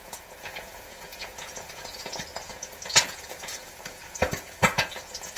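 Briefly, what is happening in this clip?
Kitchen clatter: irregular sharp clicks and knocks of utensils, dishes and jars being handled.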